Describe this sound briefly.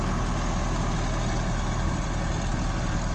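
Farmtrac Atom 26 compact tractor's three-cylinder diesel engine running under load while pulling a three-furrow ridger through dry soil.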